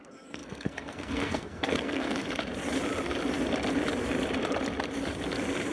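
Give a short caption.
Santa Cruz mountain bike ridden along a muddy dirt trail: a continuous rumble of knobby tyres on the ground with the bike rattling, heard through a handlebar-mounted camera. The noise dips briefly several times.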